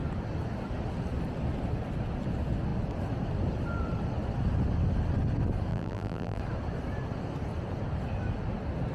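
Outdoor ambience of a steady low rumble, swelling to a louder rush about five seconds in with a brief knock at its peak, then settling back.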